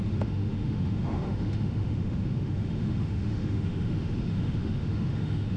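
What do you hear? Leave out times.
Steady low rumble of a Boeing 777-300ER's cabin noise heard from a window seat on final approach, with faint steady tones above it.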